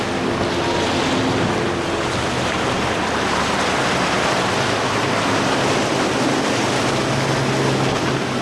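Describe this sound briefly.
Outboard-powered center-console boats running past at speed: a steady engine hum over the rush of spray and wake, with wind buffeting the microphone.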